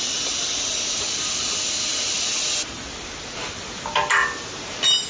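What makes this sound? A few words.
metal tools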